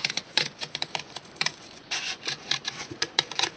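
Scissors snipping through the coated card of a milk carton: a run of short, irregular cuts.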